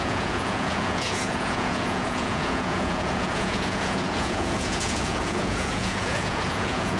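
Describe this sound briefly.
Inside a 1990 Flxible Metro bus under way: its Detroit Diesel 6V92TA two-stroke V6 diesel runs steadily under load over loud road and tyre noise. Sharp knocks and rattles from the body come now and then on a bouncy ride.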